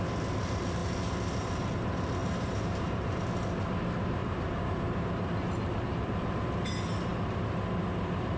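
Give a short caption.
Steady drone of running ship's engine-room machinery, a constant hum with several held tones. A couple of faint clicks sound through it.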